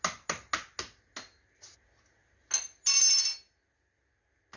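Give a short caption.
Meat mallet pounding raw chicken breast on a plastic cutting board.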